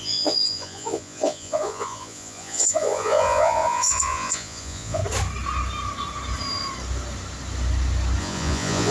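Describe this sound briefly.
Chickens foraging: a run of sharp clicks and taps from pecking among coconut husks.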